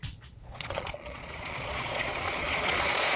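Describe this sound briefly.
On30 model train running along the track: a faint, steady rolling rush of wheels on rails and the locomotive's motor.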